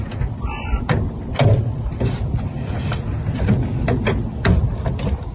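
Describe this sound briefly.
Scattered knocks and clicks of a 1935 Ford V8 cabriolet's open door and folding fabric top being handled.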